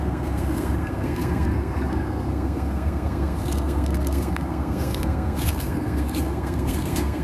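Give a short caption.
NSG 930 combine harvester's engine running steadily with a deep, even rumble.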